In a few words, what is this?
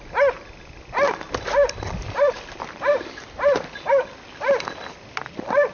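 dog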